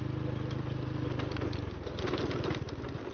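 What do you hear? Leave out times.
TVS Apache RTR 180's single-cylinder four-stroke engine running steadily while riding a dirt trail.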